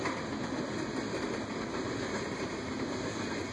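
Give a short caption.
Freight cars rolling past at speed: the steady rumble of steel wheels on the rails, with clickety-clack over the rail joints.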